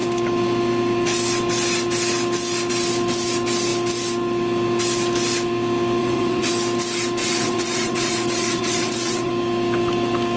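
Spray paint hissing in short bursts, about three half a second in several runs, as plastic model car parts are painted, over a steady hum. The sound cuts out abruptly near the end.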